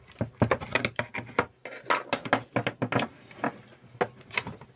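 Irregular metal clicks, knocks and scrapes as the metal disc guard of a Kress 802 WS angle grinder is worked loose with a small hex key and lifted off the gear head.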